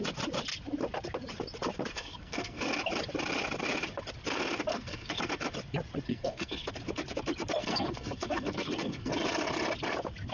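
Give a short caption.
Wooden shelf boards knocking and scraping against each other in quick, irregular clacks as slotted box pieces are pushed together by hand.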